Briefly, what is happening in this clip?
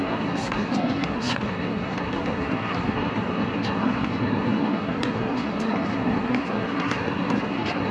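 Pickleball paddles striking a plastic ball: sharp pops at irregular intervals.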